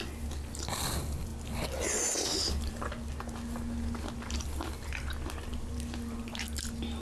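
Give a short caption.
Close-miked chewing and mouth smacking of raw salmon sashimi dipped in spicy fish sauce: many short wet clicks and smacks.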